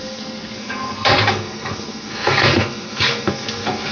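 Oven door opening with a sharp clunk about a second in, then a metal baking sheet clattering and scraping on the oven rack as it is pulled out, with another knock soon after. Under it, bacon sizzling on the hot pan.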